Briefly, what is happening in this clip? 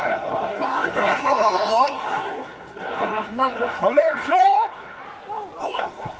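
Several footballers shouting and calling to each other on the pitch during open play, voices overlapping.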